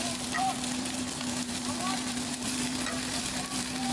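Sliced peppers and onions sizzling in hot oil in a cast iron skillet, just added to the pan, with a metal fork stirring them and clicking against the iron now and then.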